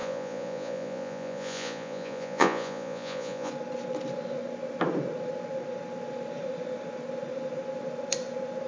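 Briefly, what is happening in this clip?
A steady machine hum with scattered light clicks and knocks from hands working at a CNC router while the aluminium Z-probe block is set on the workpiece after a bit change.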